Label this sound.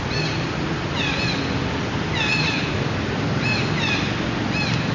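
animal calls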